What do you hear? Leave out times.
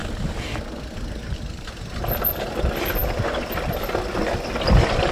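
Enduro mountain bike (GT Sanction) ridden fast down a dirt trail, heard from a chest-mounted camera: a continuous rush of tyre, trail and wind noise with rattling from the bike.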